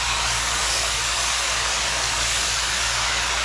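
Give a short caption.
Green-seasoned chicken pieces sizzling in a large aluminium pot over a gas burner: a loud, steady hiss with a low hum underneath.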